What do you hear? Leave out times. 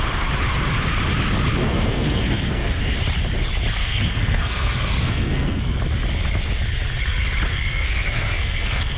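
Electric drive of a 1/4-scale LOSI Promoto MX RC motorcycle running over dirt and grass, its motor whine rising and falling with the throttle. Heavy wind buffeting on the bike-mounted camera's microphone makes a loud low rumble throughout.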